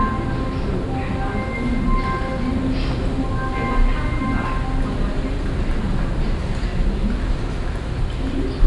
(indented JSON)
{
  "title": "Chiayi Station, Taibao City, Taiwan - walking in the Station",
  "date": "2017-04-18 08:17:00",
  "description": "In the station, From the station platform to the station hall",
  "latitude": "23.46",
  "longitude": "120.32",
  "altitude": "14",
  "timezone": "Asia/Taipei"
}